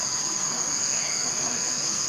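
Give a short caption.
Steady chorus of forest insects: an unbroken, high-pitched two-tone drone, faint.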